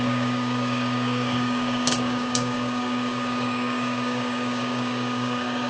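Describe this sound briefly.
Hot-air popcorn maker running: a steady, loud motor hum and rush of air, with kernels popping and rattling against the plastic lid.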